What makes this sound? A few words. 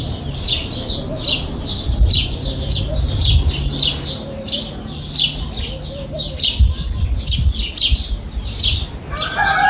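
rooster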